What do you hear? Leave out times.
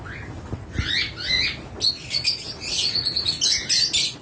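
A flock of lovebirds, mostly Fischer's lovebirds, chattering with many high-pitched, overlapping chirps that come in busy spells with short lulls between.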